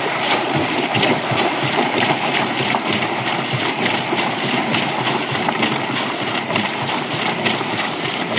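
Water splashing and streaming over the stainless-steel drum of a top-loading washing machine as the drum is turned by hand to rinse out gunk, with a steady rush and many small clicks and spatters. It starts and stops abruptly.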